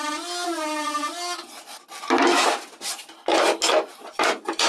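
Random orbital sander running, its whine dipping and rising in pitch as it is worked over the wood, stopping about one and a half seconds in. About two seconds in, a run of short, loud rubbing and scraping strokes follows as wooden slats are handled on a plywood board.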